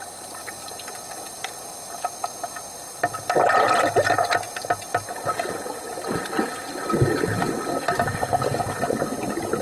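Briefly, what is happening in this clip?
Water sloshing and bubbling around an underwater camera, in irregular gurgling surges with scattered small clicks.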